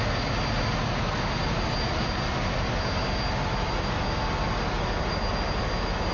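Steady, loud engine-room machinery noise from running Hyundai Himsen 6H25/33 four-stroke six-cylinder marine diesel generators, with a thin, steady high whine over the din.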